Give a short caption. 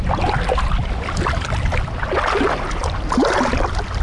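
River water sloshing and splashing close to the microphone.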